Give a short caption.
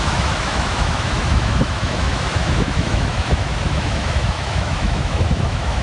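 Ocean surf breaking and washing on a beach and around coastal rocks, with wind buffeting the microphone in gusts.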